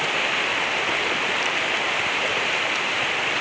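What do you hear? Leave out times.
Steady, even rushing noise with no distinct events, like running water or a hissing burner.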